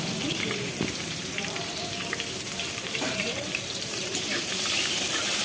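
Sliced onions frying in hot oil in an iron kadai: a steady, quiet sizzle with light scattered crackles.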